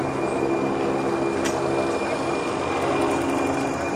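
RhB Capricorn electric multiple units of a very long metre-gauge train rolling slowly past at close range: a steady rumble of the cars with steady humming tones from the running train, and a sharp click about one and a half seconds in.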